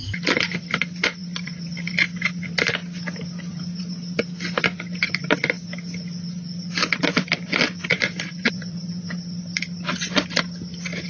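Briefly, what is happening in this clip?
Crickets chirping steadily in the background over a low steady hum, with scattered light clicks and taps from work on the circuit board as capacitors are desoldered.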